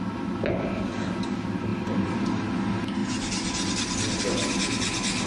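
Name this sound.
stone scraping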